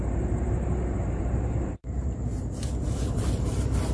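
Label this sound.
paint brush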